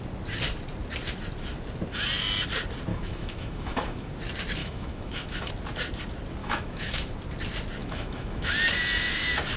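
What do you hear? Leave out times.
LEGO Mindstorms NXT robot's electric motors whirring in short spurts as it tilts and turns a Rubik's cube, mixed with plastic clicks and clacks from the cube and the LEGO parts. A few longer, louder whirs stand out.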